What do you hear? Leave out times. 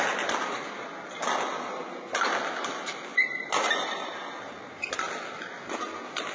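Badminton rackets hitting a shuttlecock back and forth in a rally.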